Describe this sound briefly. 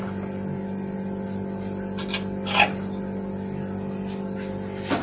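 Knife cutting through roti and knocking against the plate a handful of times, short sharp knocks spread out, over a steady low hum.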